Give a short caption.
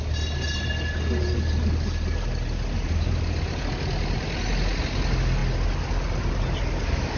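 Tourist road train driving along a street, its engine a steady low drone under tyre and road noise.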